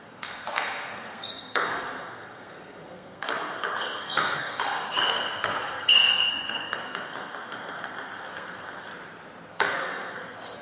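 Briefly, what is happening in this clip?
Table tennis ball clicking off paddles and the table, sharp ringing hits in short rallies.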